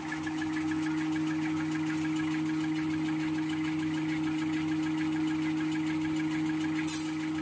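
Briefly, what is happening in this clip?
Three-line V-fold paper hand towel folding machine running at speed: a steady low hum under a dense, fast mechanical rattle.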